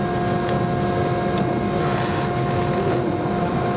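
Boeing 717's rear-mounted Rolls-Royce BR715 turbofan running at idle, heard from inside the cabin: a steady low rumble with several held whining tones. The level dips briefly near the end.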